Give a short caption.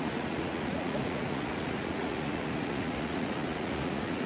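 Waterfall cascading over rock slabs: a steady, even rush of water with no breaks.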